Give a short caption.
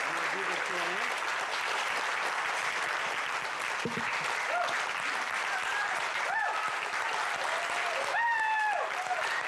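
A large audience applauding without a break.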